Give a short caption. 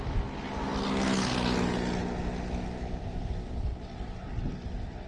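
Motorcycles overtaking a bicycle one after another.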